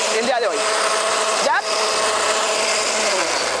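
Countertop blender running steadily, puréeing a salsa of roasted tomatoes, chiles and toasted sesame, then switched off near the end.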